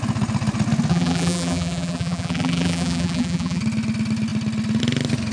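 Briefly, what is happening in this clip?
Junior dragster's small single-cylinder engine running as the car rolls down a driveway, its pitch rising and dipping a few times.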